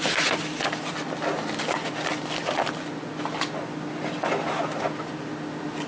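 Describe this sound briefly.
Hands handling a paper manual and a cardboard box with a foam insert: scattered rustles, taps and scrapes.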